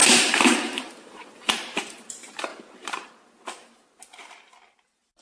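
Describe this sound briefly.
Metal parts of a children's trike being handled and fitted together.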